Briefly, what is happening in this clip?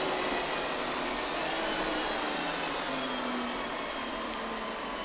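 Volvo Olympian double-decker bus heard from the upper deck on the move: diesel engine and drivetrain whine over road noise.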